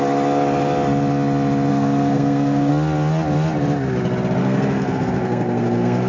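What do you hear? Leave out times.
Arctic Cat ZR snowmobile's two-stroke engine running under way, its pitch rising and easing with the throttle.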